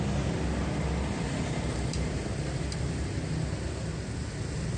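Steady low rumble of outdoor street background noise, with two light metal clicks about two and three seconds in from grill tongs handling the skewers.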